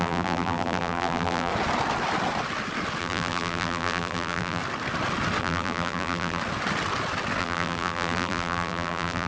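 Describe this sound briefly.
Steady rush of wind and road noise from a car driving at highway speed, heard from inside the moving car.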